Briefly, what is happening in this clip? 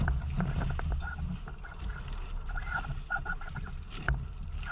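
Wind and waves on a small outrigger fishing boat at sea: a steady low rumble, with short creaking tones repeating irregularly and a few sharp knocks.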